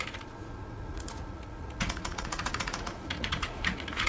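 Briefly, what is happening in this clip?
Fast typing on a computer keyboard: a dense, steady run of key clicks.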